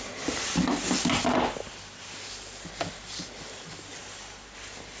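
A few short knocks and clicks in the first two seconds as a soldering iron and a drill's plastic housing are handled on a wooden tabletop, then faint handling noise.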